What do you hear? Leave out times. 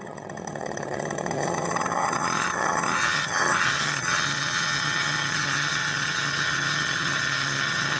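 Model-plane .46 glow engine running just after starting, its glow-plug igniter still attached.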